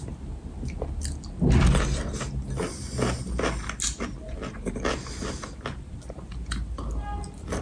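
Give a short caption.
A person chewing a mouthful of spaghetti, close to the microphone.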